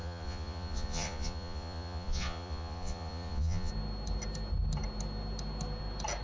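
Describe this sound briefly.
Irregular clicks of a computer mouse and keyboard while sculpting in Blender, over a steady electrical hum, with a few dull low bumps.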